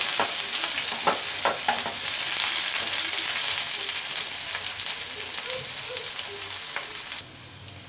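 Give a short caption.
Chopped onions and garlic sizzling in hot oil in a non-stick frying pan while a spatula stirs them, with light scraping clicks.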